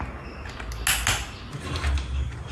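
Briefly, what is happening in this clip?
Scattered light plastic clicks and knocks from handling, as a charger adapter is pushed into a power strip and its DC barrel plug is fitted into a cordless drill's battery pack.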